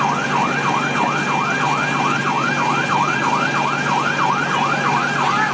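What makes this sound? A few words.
siren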